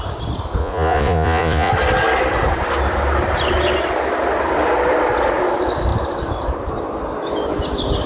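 A broad outdoor rushing noise swells about a second in and fades away over the next several seconds, like something passing at a distance, over low wind rumble on the microphone. A few faint bird chirps come through.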